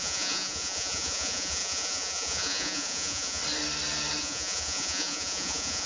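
Tormach PCNC 1100 CNC mill cutting 6061 aluminium soft jaws with a carbide end mill under flood coolant: steady loud hiss of the coolant spray over the spindle and cutting noise, with a low hum that comes and goes about once a second as the machine moves. The sound cuts off suddenly at the very end.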